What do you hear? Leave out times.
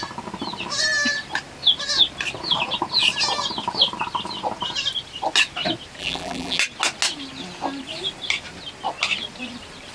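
Birds calling over and over in short, high chirps.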